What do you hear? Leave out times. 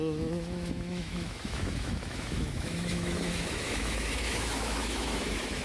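Traffic on a rain-wet road.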